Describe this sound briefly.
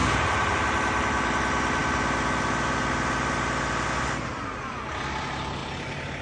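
Detroit Diesel Series 60 engine of a fire department tower ladder truck running steadily, its note shifting several times with brief rises in pitch.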